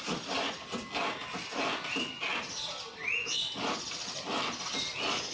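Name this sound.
fish scaling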